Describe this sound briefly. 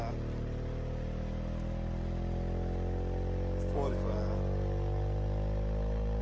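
Earthquake Sound Tremor X124 12-inch subwoofer playing a test-tone sweep in free air. A deep bass tone climbs slowly from about 20 Hz toward 40 Hz, with a buzzy layer of overtones rising along with it. It grows louder.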